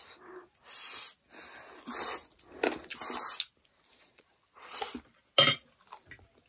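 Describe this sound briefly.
Close-up eating sounds: two people chewing and biting into spicy chicken wings, sausages and noodles, with scattered sharp clicks of forks on plates.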